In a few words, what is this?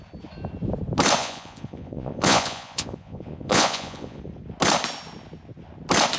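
rifle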